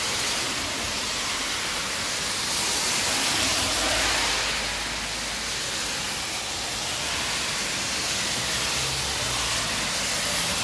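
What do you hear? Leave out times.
Heavy rain pouring onto a wet road, a steady hiss, swelling now and then as cars pass with tyres hissing on the wet asphalt.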